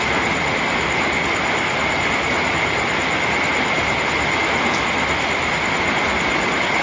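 Steady, even rain noise, with a steady high-pitched tone running through it.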